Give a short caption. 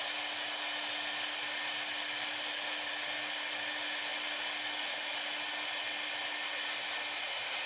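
Two high-speed spindles of a 1325 double-spindle CNC router running steadily while their V-bits engrave a board. It is a constant, even whine and cutting hiss with a steady low tone underneath.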